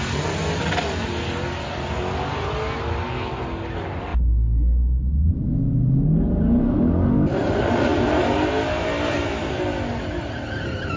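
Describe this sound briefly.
A drag car accelerating hard down the strip, its engine note climbing and dropping through the gears as it pulls away.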